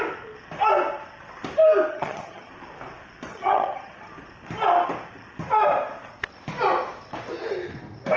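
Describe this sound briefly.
A person's voice in loud, short phrases, echoing in a large room.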